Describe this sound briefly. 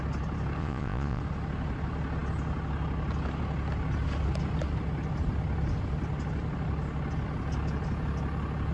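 Inside a car cabin.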